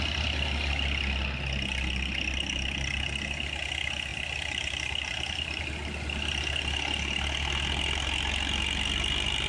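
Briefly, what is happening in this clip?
A Tafe 42 and an Ursus C-360, two old diesel farm tractors, running hard as they pull against each other in a tug of war; a steady low engine drone.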